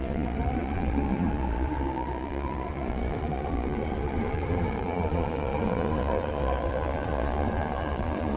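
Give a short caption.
Legacy BART subway train with a whining drive and rumbling wheels on the rails; the whine rises in pitch as the train pulls away.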